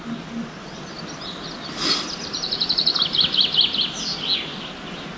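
A songbird singing a quick run of high notes, starting about two seconds in and falling slightly in pitch, over a quiet background.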